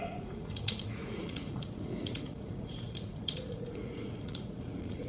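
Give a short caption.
Lush Dragon's Egg bath bomb fizzing in bathwater: faint, irregular crackling of tiny bubbles popping in the foam.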